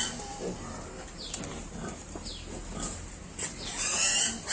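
Piglets squealing, high and shrill, at the very start and again from about three and a half seconds in, with a quieter stretch of short squeaks between.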